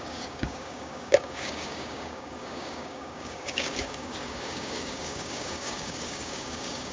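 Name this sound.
hand handling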